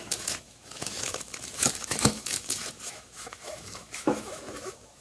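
Pokémon booster pack wrapper crinkling and tearing as it is pulled apart by hand, in short irregular bursts of crackle, the loudest about two seconds in and again just past four seconds.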